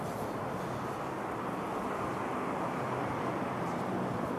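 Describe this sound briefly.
Downtown street traffic: a steady wash of tyre and engine noise from cars passing on the road, with a low engine hum underneath.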